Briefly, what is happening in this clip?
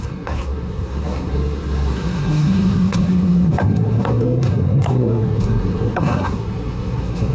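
Cleaver sawing through tough pineapple rind on a wooden cutting board: a rasping scrape, broken by repeated knocks of the blade on the board.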